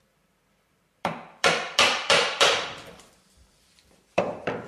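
Mallet blows on a chisel chopping into beech at the gauge line: a quick run of five sharp knocks about one and a half seconds in, then two more near the end.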